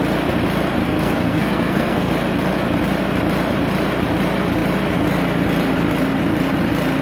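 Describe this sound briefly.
Poulan Pro snowblower's small gasoline engine running loud and fairly steady at idle. The owner says this engine surges in idle.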